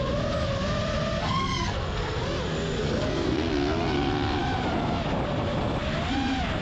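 FPV racing drone's motors and propellers whining under a steady rush of air, the pitch swinging up and down with the throttle. It swoops sharply up and back down about a second in, and rises again briefly near the end.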